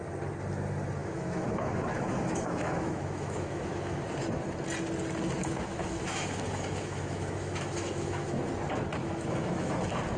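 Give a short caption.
Liebherr R954C high-reach demolition excavator running steadily while its crusher jaws bite into reinforced concrete, with irregular cracks and crunches of the concrete breaking apart.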